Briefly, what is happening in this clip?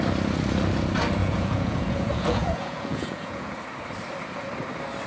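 Heavy diesel earthmoving machinery running, its engine noise changing abruptly a few times.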